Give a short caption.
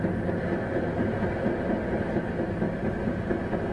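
Tatra T6A5 tram running along its track, heard from on board: a steady rumble of wheels on rails and running gear.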